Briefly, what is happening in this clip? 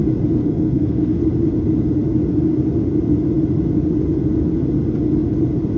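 Steady cabin noise inside a Boeing 737-800 on approach, a constant low rumble from its CFM56-7B engines and the airflow, with a faint steady high tone above it.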